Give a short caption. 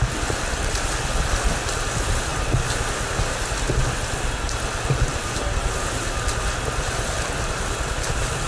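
Splashing and churning water from a swimmer's front-crawl arm strokes and kick, with scattered small clicks, over a steady low rumble.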